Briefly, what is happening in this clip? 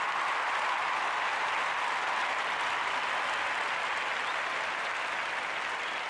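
Crowd applauding and cheering.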